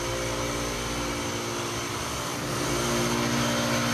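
Handheld disinfectant fogger running steadily, its motor whine over a hiss of spraying mist, growing a little louder about three seconds in.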